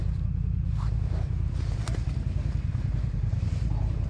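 ATV engine running steadily as the quad rides over rough ground, with a few sharp knocks and rattles from the machine.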